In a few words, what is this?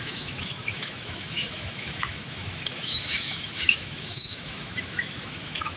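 birds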